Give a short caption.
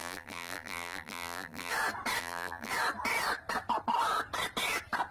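White-breasted waterhen calling: a loud run of harsh, croaking notes repeated over and over.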